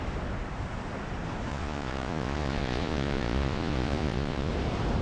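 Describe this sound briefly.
Ocean surf breaking and washing up a sandy beach, swelling and easing in two long surges, with wind buffeting the microphone.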